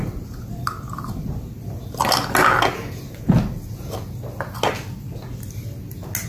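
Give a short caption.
Small hard plastic toy parts being handled: scattered clicks and light knocks on a wooden tabletop.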